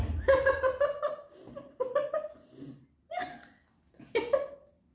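Women laughing in several short bouts, with a low rumble dying away in the first second.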